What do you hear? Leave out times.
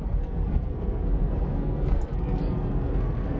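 A vehicle under way.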